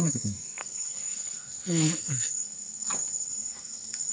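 Insects in the surrounding vegetation buzzing in a steady, thin, high-pitched tone. Two short vocal sounds come at the start and about two seconds in, and a few faint clicks are scattered through.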